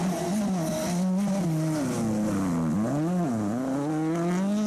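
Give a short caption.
Rally cars' engines at full effort. First a Ford Fiesta RS WRC's turbocharged 1.6-litre four-cylinder holds high revs with a couple of steps in pitch as it approaches.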